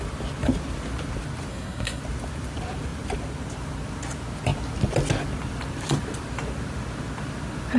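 Scattered light clicks and taps as a cat walks across a tabletop among plastic cups and a metal measuring cup, five or six sharp ticks spread over several seconds. Near the end comes a short breathy voice sound, louder than the taps.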